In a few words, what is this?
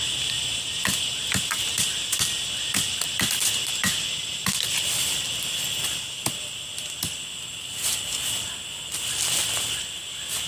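machete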